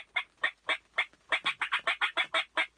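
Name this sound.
turkey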